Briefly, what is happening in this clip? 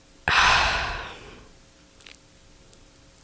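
A woman's heavy sigh.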